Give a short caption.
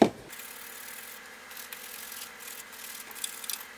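Small tool and tissue scratching and rubbing against a circuit board.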